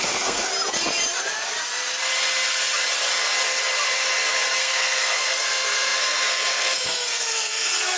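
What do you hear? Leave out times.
Homemade bench saw, a circular saw blade running up through a board, ripping a plywood sheet: a steady whine over the hiss of the cut, sagging in pitch a few times as the blade takes the load.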